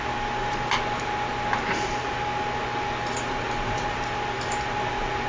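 A few faint computer mouse clicks over quiet room tone, the clearest about half a second in. A faint steady tone runs underneath.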